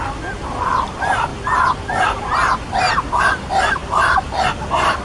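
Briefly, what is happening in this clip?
Muscovy ducks calling.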